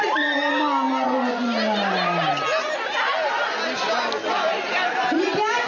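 A crowd of teenagers chattering and calling out all at once, with one long tone sliding downward in pitch over the first two to three seconds.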